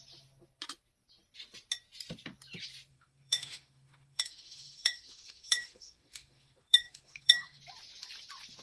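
A utensil beating eggs by hand in a bowl: a run of sharp, ringing clinks against the bowl, about one a second, with a wet swishing of the liquid between them.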